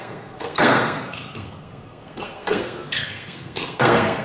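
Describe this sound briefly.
Squash rally.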